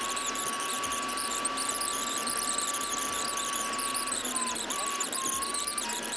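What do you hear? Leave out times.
Inside a Volvo truck's cab while driving: a high whine from the truck's drivetrain holds almost steady.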